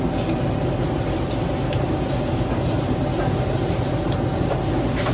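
Steady low machine hum with a faint constant whine above it, and a few faint ticks.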